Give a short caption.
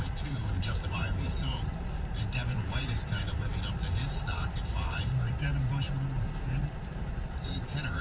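Steady road and engine rumble of a car cruising at highway speed, heard from inside the cabin.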